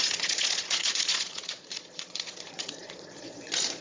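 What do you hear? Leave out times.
Chicken simmering in its own released liquid in a pan, bubbling steadily with scattered small pops.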